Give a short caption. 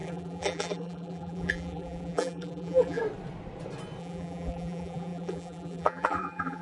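Kitchen utensils knocking and clinking: a metal ladle stirring in a stainless steel cooking pot and a small ceramic dish and ladle handled on a steel counter, in irregular sharp clinks over a steady low hum.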